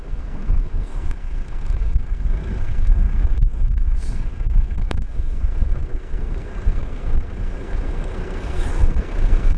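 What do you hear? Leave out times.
Recovery truck's engine running during the tow, under heavy wind buffeting on the microphone.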